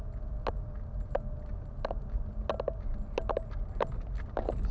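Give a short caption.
Car interior noise on a rough, potholed road: a steady low rumble of engine and tyres with frequent sharp knocks and rattles as the car goes over the bumps.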